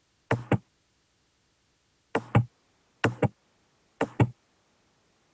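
Computer mouse clicking four times, each a quick pair of sharp clicks about a fifth of a second apart, as slides are clicked through; silent in between.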